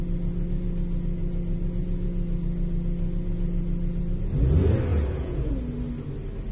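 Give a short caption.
A steady mechanical hum with a pulsing low rumble.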